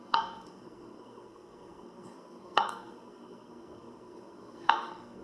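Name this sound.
knife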